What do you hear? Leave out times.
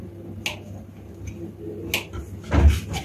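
Scattered light knocks and clicks of a knife cutting a roll of bread dough into pieces on a stone counter.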